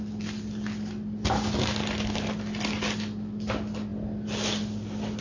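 Small plastic zip-lock bags of dried herbs crinkling and rustling as they are handled and set down on a table. The rustles come in uneven spurts, loudest about one and a half seconds in, over a steady low hum.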